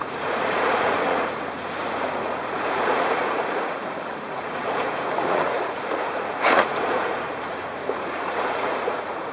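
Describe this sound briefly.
Small waves washing up onto a sandy beach.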